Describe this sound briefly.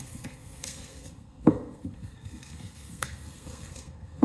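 Dough-making at a table.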